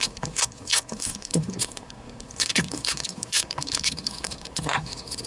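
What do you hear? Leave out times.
Irregular scrapes, scratches and small taps of hand work.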